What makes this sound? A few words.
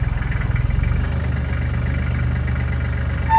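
tractor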